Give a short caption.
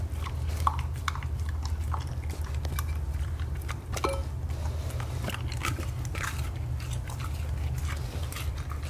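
Siberian huskies eating raw ground meat from metal dog bowls: wet chewing and mouthing of the food, with frequent short clicks against the bowl, over a steady low hum.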